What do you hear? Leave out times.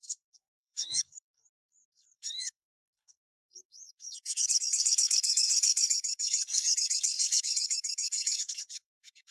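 Male olive-backed sunbird singing.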